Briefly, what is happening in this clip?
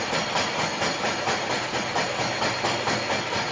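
Vertical milling machine's face mill cutting across a metal workpiece.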